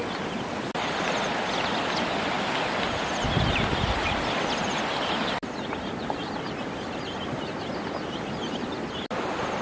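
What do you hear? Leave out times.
Steady rushing outdoor background noise whose level shifts several times.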